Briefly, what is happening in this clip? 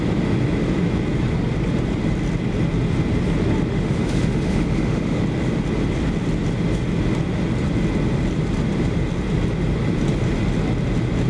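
Steady cabin noise inside a Boeing 737-8200 airliner descending to land: the even rush of its engines and the airflow past the fuselage, with a faint steady high whine.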